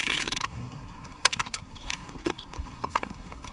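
Hands fitting a soft motorcycle saddlebag and its straps onto a rear luggage rack: a rasping pull of strap or fabric lasting about a second, then scattered light clicks and knocks.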